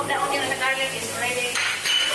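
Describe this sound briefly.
Onion and garlic sizzling in hot coconut oil in a wok, stirred with a spatula that scrapes and clicks against the pan.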